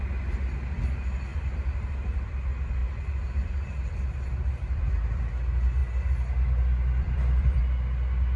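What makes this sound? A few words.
diesel railcar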